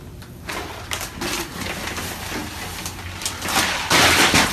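A cardboard shipping box and its wrapped package being handled. There are a few faint rustles, then a loud rustling scrape of the packaging about four seconds in.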